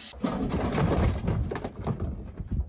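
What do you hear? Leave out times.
Pressurised air hissing out of a truck tire as it is deflated.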